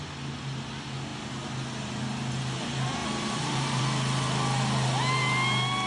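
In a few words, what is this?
monster truck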